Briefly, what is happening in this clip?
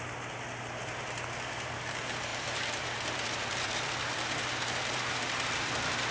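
O scale model train, a steam locomotive pulling freight cars, rolling along its track with a steady rushing rumble.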